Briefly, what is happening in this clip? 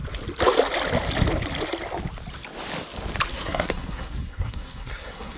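Double-bladed kayak paddle dipping and pulling through the water in irregular strokes, with splashing and dripping, over a low rumble of wind on the microphone.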